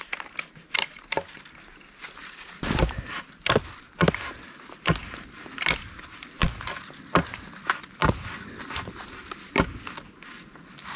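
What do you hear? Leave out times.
A hand saw cutting through a wooden pole in quick, even strokes, in two runs with a short pause between.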